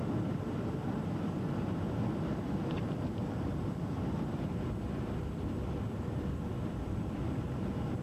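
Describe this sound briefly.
Steady jet airliner cabin noise in flight: a low, even drone of engine and airflow heard from a window seat beside the engine, with a faint steady whine over it.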